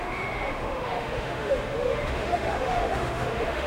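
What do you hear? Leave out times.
Ballpark crowd murmuring and chattering between pitches, with scattered shouts and whistles.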